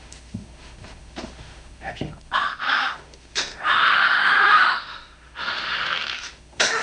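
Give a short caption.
People screaming and shrieking while they grapple.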